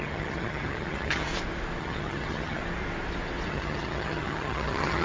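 Steady hum of street traffic, with a car passing close by near the end. Two short clicks, about a quarter second and a second in.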